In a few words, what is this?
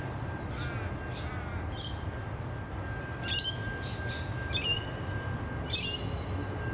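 birds, locomotive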